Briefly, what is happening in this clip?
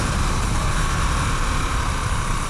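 2024 KTM 390 Duke's single-cylinder engine and exhaust under way, its note rising in pitch several times as it pulls and dipping briefly between pulls, over steady wind rush.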